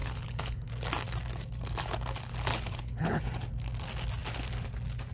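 Clear plastic packaging crinkling and rustling in irregular bursts as small bags of diamond-painting drills are pulled out and handled.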